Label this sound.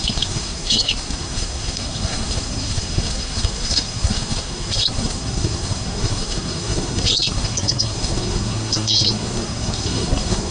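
bird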